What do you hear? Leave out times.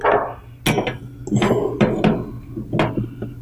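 Wrench clinking and clicking against the brass compression fittings of a humidifier solenoid valve as the connections are tightened.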